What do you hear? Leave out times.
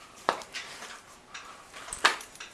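Standard poodle chewing and tugging on a ring toy.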